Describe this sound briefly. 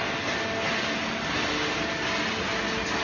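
Automatic horizontal waste paper baler running: a steady machine drone with a constant hiss and several humming tones.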